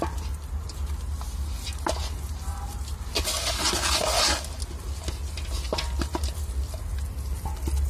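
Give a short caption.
Hands squishing and rubbing a wet spice marinade into raw whole chickens in a metal pot: irregular wet squelching with scattered sharp clicks.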